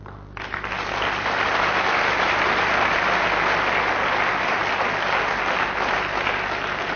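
Audience applauding. It starts about half a second in, builds quickly, holds steady, then tapers off near the end.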